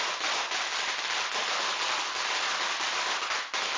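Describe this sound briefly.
A long roll of 20,000 red firecrackers going off in a dense, unbroken rapid-fire crackle.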